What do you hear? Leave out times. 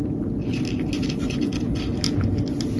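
A cat chewing dry kibble: irregular, crisp crunches scattered through, over a steady low background hum.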